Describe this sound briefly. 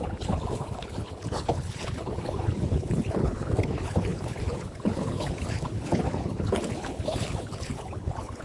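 Kayak paddling: paddle blades dipping and splashing in the water, with irregular knocks and drips and wind buffeting the microphone.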